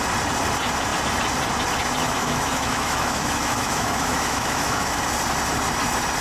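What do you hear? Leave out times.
Steam traction engines working hard under heavy load, a steady mechanical running with a few faint ticks.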